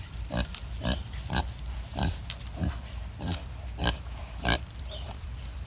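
A pig grunting in short, regular grunts, nearly two a second, which stop about four and a half seconds in.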